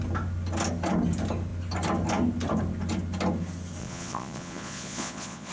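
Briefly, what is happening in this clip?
Rapid ratcheting clicks in several bursts, as a ratchet mechanism is worked under the truck.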